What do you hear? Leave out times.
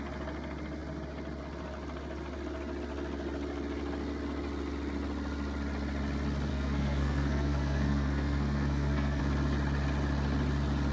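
Hitachi ZX-30 mini excavator's diesel engine idling steadily, heard close by at the undercarriage.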